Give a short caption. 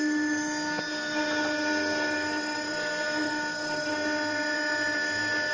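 CNC router spindle running with a steady high whine as a fine pointed engraving bit cuts ornamental grooves into wood on a finishing pass.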